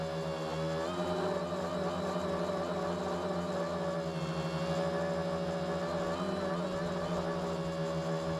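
A tricopter's electric motors and propellers running with a steady whine, heard from a camera mounted on the aircraft. The pitch steps up slightly about half a second in and sags and recovers around the middle.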